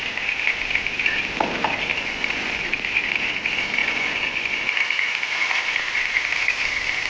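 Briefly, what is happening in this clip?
Hot cooking oil sizzling and crackling steadily, with a few light knocks.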